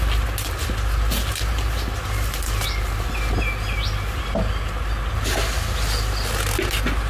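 Scattered sharp clicks and snaps over a steady low rumble, with a few faint bird chirps about three seconds in; the loudest click comes near the end.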